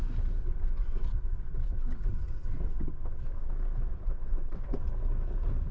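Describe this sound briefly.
Toyota Hilux driving slowly over a rough gravel mountain track: a steady low rumble from the vehicle and road, with scattered knocks and clicks from stones and suspension.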